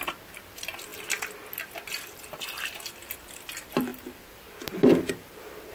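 Liquid poured from a plastic bottle into a shallow metal tin over small toy car parts, trickling and dripping faintly and unevenly. Near the end comes a single loud knock as the bottle is set down on the wooden bench.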